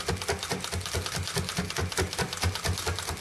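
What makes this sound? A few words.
felting needle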